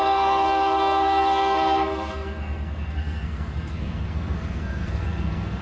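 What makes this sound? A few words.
train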